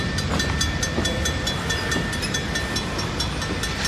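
Griswold mechanical crossing bell ringing in a fast, even run of strikes, about four to five a second, with a flat tone, though it still works. Under it runs the steady rumble of freight cars rolling over the crossing.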